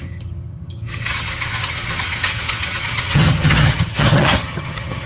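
A LEGO Technic remote-control car's Power Functions motor and plastic gearbox whirring as it drives, followed by two sharp plastic knocks about three and a half and four and a half seconds in as the car is picked up by hand.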